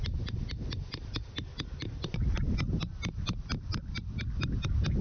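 Short peg hammer with a brass head tapping a tent peg into the ground, a fast even run of sharp, slightly ringing metallic taps at about five a second.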